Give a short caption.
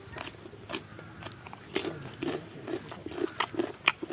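Close-up mouth sounds of a man eating pork and rice by hand: chewing with many sharp wet clicks and lip smacks.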